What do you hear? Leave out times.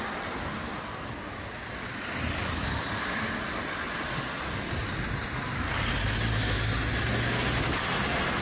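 Road traffic going by: a steady wash of passing cars.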